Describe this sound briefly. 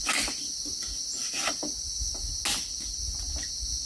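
A steady high-pitched chorus of insects, with sharp knocks and taps from work scattered irregularly through it.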